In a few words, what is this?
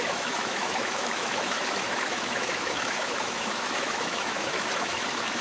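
stream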